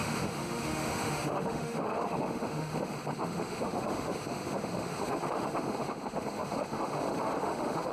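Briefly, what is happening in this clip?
A motorboat running along the river, with wind buffeting the microphone.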